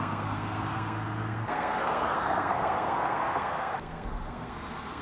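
Road traffic: a car passing on a highway, a steady low engine hum followed by the hiss of tyre and road noise. About three and a half seconds in, the sound drops to quieter outdoor ambience.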